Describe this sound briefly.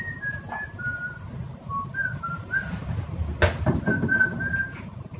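A person whistling a tune.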